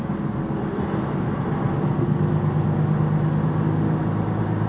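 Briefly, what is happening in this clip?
Semi-truck's diesel engine running steadily while driving, heard from inside the cab.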